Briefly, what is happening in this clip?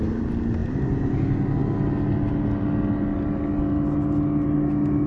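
A motorboat engine running steadily and growing louder.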